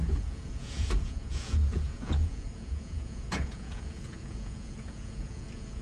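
Gusting wind rumble on the microphone, with clicks and knocks from a man climbing into a jet cockpit and handling its fittings; one sharp click about three and a half seconds in.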